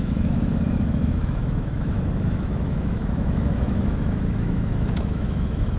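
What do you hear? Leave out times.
Adventure motorcycle engine heard from on the bike, revving up and down repeatedly as it is ridden over rough grassy ground.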